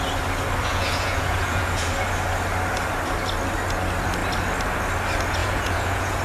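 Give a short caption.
Steady traffic noise from a highway.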